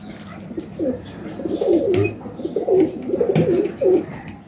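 A pigeon cooing over and over in low, wavering phrases, with a few sharp clicks in between.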